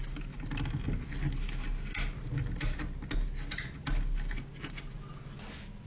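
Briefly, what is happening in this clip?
Irregular small clicks and taps of a plug-in circuit board being worked loose by hand and pulled out of its pin-header sockets.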